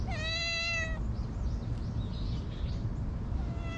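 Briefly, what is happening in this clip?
Brown tabby-and-white cat meowing again and again at a person.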